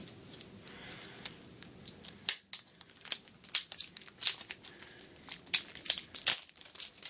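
Plastic packaging crinkling and crackling in quick, irregular sharp clicks as the iPad 2's white USB power adapter is taken out of its box and handled, growing busier from about halfway in.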